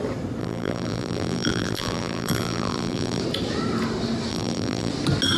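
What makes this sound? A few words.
tableware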